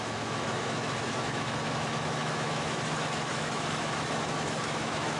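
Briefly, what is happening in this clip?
Pusher tug's diesel engine running steadily as it manoeuvres a loaded barge.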